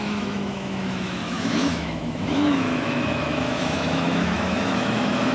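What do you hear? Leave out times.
Motorcycle engine heard from the rider's helmet on a race track, running through the laps with wind noise.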